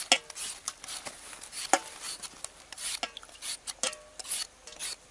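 A knife shaving the peel off a green mango in a quick series of short scraping strokes, a few with a light ringing knock on a metal bowl.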